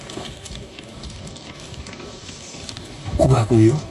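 Spring water trickling from a rock seep into a plastic bottle held against the stone, a faint steady pouring with small drips.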